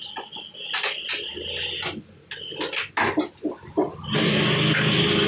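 Small metal clicks and scrapes of a screwdriver turning out the screws of a door latch plate. About four seconds in, a steady motor hum rises and becomes the loudest sound.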